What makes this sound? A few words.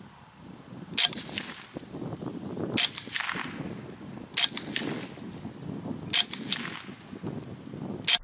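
rifle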